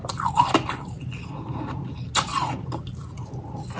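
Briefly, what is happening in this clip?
Fingers digging and grabbing through a pile of crushed freezer-frost ice, giving a dense run of small crunches, crackles and clicks.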